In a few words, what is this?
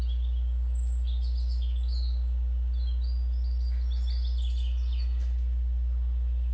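birds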